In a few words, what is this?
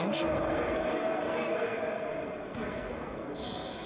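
game horn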